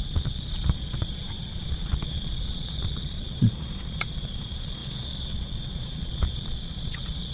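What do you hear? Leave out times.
Steady outdoor insect chorus: several high, continuous trilling tones, one of them pulsing, over a low rumble, with a few light clicks scattered through.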